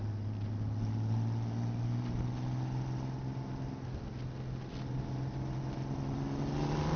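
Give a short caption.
Vintage race car engine at racing speed, heard on board over road and wind noise; the engine note holds steady for stretches, shifting pitch between them.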